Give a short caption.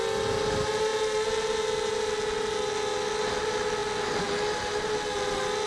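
Mini quadcopter's Sunnysky 2300 kV brushless motors and propellers buzzing in flight, heard from a camera mounted on the frame. The pitch keeps wavering up and down as the throttle changes through fast, low turns.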